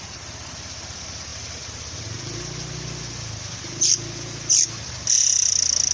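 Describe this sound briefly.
Murai kopi songbird giving short, high-pitched calls at irregular intervals, about a dozen in all.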